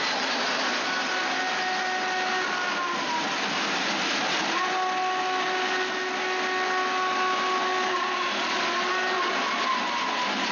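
Lionel Vision Line N&W Class A model steam locomotive's onboard sound system blowing its steam whistle twice, a shorter blast and then a longer one, each sagging in pitch as it ends. Under it runs the steady rolling noise of O gauge trains on the layout track.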